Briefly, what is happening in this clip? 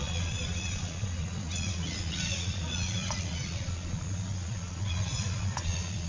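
Outdoor forest ambience: birds chirping in short bursts of high calls over a steady low rumble.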